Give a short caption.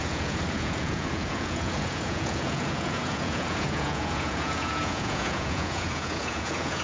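Caterpillar kiddie coaster running on its track: a steady loud rumble and rattle of the cars, with heavy wind rush on the microphone as it moves.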